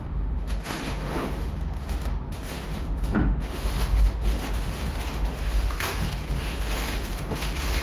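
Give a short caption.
Plastic courier mailer bag crinkling and rustling irregularly.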